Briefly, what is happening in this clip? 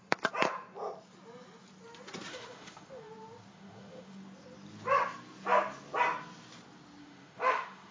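Dogs barking in short, separate barks.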